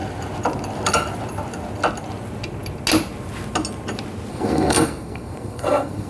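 Irregular light clicks and knocks, about eight over several seconds, as a pen press is clamped in a bench vise: hands handling the press board and turning the metal vise handle.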